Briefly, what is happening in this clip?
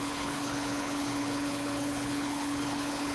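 Vacuum cleaner motor running steadily: a constant hum with a strong low tone over an even rushing of air, unbroken throughout.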